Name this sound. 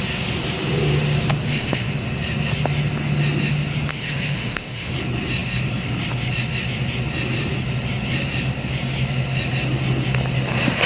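insect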